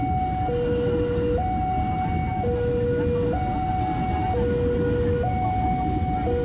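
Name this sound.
crossing alarm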